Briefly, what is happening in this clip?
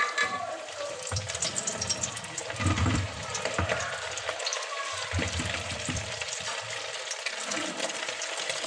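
Pieces of fish sizzling in hot oil in a steel kadhai as more are dropped in, the hiss growing louder, with a few sharp clinks of metal.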